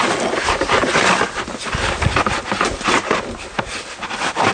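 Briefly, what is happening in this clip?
Winter birch bark being pried and peeled away from a felled birch log with a flat blade: a continuous, irregular run of dry crackling and tearing clicks.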